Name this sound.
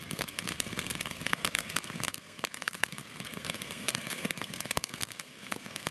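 firework fountain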